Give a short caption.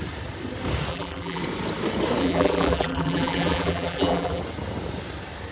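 Motorcycle engine running under way on a rough dirt road, heard from the rider's own bike, its pitch rising and falling with the throttle over steady wind and road noise.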